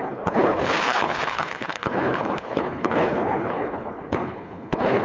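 Multi-shot aerial fireworks cake firing: shells bursting overhead with sharp bangs about once a second, several in quick succession around one and a half seconds in, over steady crackling and hiss from the falling stars.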